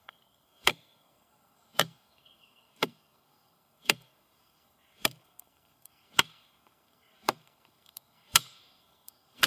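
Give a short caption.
A large sawn tree trunk's cut face struck over and over with a hand-held implement.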